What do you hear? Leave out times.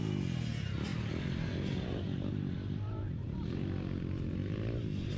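Dirt bike engines revving during a race, pitch climbing and falling again and again as the riders accelerate and shift, with more than one engine heard at once.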